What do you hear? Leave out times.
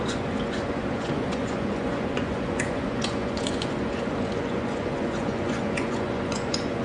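Scattered small crackles and clicks of crispy fried crappie being picked apart by fingers, its small bony skeleton broken up, with some chewing, over a steady low background hum.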